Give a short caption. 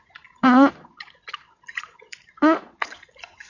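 Water dripping and small splashes as a wet bucket trap packed with grass is handled over shallow muddy water.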